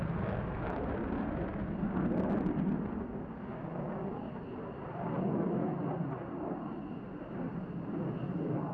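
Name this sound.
jet engine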